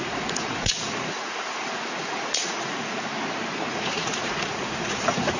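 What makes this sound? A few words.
sticks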